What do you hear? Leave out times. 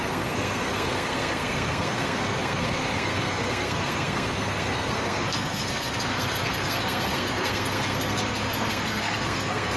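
Steady road and wind noise from a vehicle driving along a highway.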